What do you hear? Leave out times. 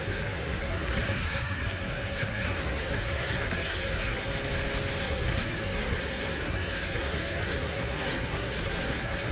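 Motorcycle engine running at highway cruising speed, with wind noise over the microphone.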